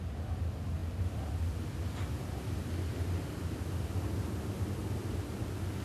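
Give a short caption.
A pack of dirt-track modified race cars running slowly together on a parade lap, heard as a steady low engine drone without revving.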